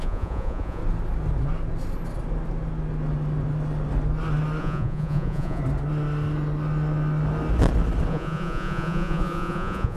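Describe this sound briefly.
In-cockpit sound of a Spec Miata's 1.8-litre four-cylinder engine at racing pace.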